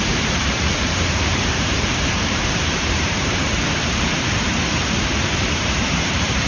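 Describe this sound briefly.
Water pouring through the gate bays of a concrete river dam and crashing into the river below: a steady, even rushing.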